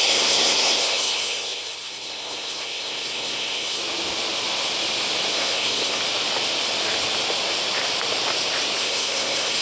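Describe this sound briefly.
Cicadas singing in chorus, a dense, steady high-pitched hiss.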